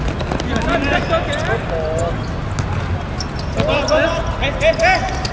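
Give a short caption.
Footballers shouting to each other across an outdoor pitch, with the sharp thuds of the ball being kicked and bouncing on artificial turf now and then. A steady low rumble sits underneath.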